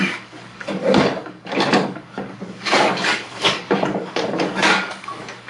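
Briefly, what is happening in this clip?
Irregular metal knocks and clunks as a Predator 305cc engine is set down on a snowblower's steel deck and shifted onto its mounting studs, over a steady low hum.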